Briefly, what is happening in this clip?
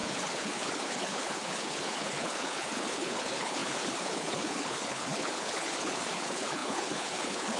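Shallow river water flowing steadily over a gravel riffle, a constant even rush with no breaks.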